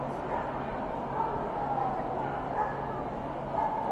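Dogs yipping and barking, a few short wavering calls, over the steady chatter of a crowded show hall.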